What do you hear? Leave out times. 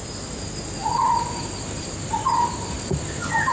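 Garden ambience.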